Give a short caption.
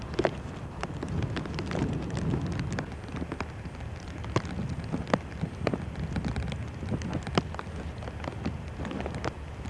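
Outdoor camcorder recording of digging in wet soil: scattered clicks and knocks from the spade and from handling the mud-caked metal parts.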